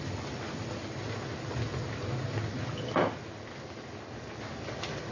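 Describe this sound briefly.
Steak sizzling on a ridged grill pan over a portable gas stove, a steady hiss.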